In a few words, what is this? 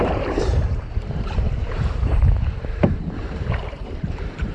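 kayak paddle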